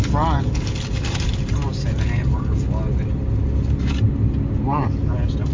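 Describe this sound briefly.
Steady low rumble of a car's road and engine noise heard from inside the cabin while driving.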